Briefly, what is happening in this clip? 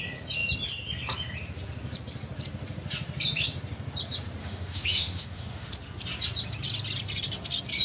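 Male olive-backed sunbird singing: a busy run of sharp high chirps and short rapid trills, with a steady high tone underneath throughout.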